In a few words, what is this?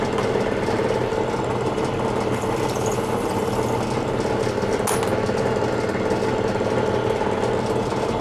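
milling machine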